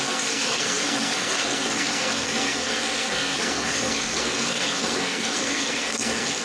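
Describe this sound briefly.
Tap water running into a plastic basin.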